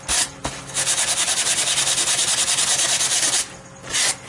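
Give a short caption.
Coarse metal sponge scrubbing the darkened surface off an acid-soaked zinc plate in rhythmic back-and-forth strokes.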